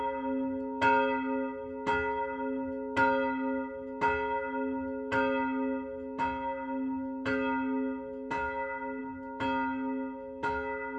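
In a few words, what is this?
church bell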